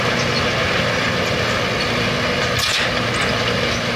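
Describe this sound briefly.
Case IH Puma tractor's diesel engine running steadily under load while ploughing.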